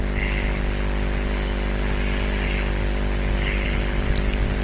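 Steady mains hum and buzz with a hiss on top, the electrical noise of the recording line, with no other sound.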